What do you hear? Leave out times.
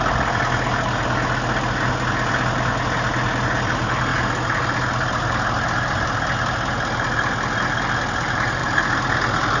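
Chevrolet Express 3500 bus engine idling steadily.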